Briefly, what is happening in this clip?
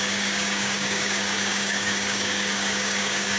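Canister vacuum cleaner left running steadily: an even rush of air over a constant low motor hum.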